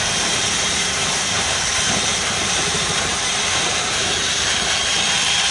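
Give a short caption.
Power drill running steadily, spinning a cleaning brush through a clogged dryer vent duct to clear the lint blockage.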